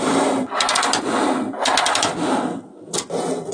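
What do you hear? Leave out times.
Small magnetic balls clicking together in quick rattling runs as rows of balls snap onto a growing flat sheet, about four runs, with a soft rub of balls sliding on the table between them.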